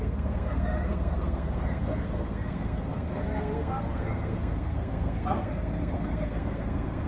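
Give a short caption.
Heavy diesel engines of mobile cranes and a truck running with a steady low hum, under the chatter of a crowd.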